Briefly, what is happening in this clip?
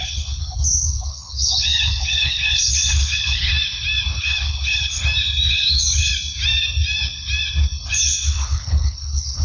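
Forest ambience: a steady high-pitched insect drone runs throughout.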